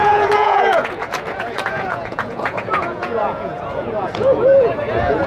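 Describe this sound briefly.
Baseball crowd and players yelling and cheering, many voices at once, in two loud stretches.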